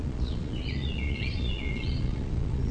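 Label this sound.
songbird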